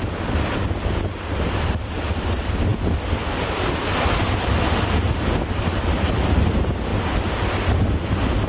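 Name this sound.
ocean waves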